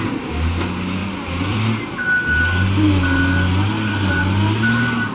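Diesel engine of a log-handling wheel loader running under load, its pitch wavering slightly as it manoeuvres. About one and a half seconds in its reversing alarm starts, a high beep repeating a little more than once a second.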